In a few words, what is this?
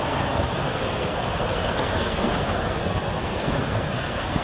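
water slide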